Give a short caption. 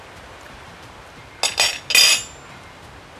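Kitchenware clinking.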